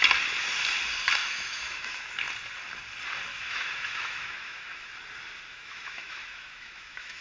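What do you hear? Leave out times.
Ice hockey skates scraping and carving on the ice, with a few sharp clacks of stick and puck.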